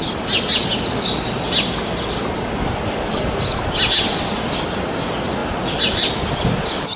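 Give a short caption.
House sparrow chirping.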